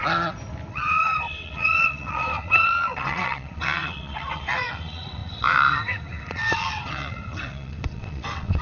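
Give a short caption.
A small flock of white domestic geese honking.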